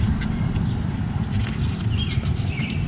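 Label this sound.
passing car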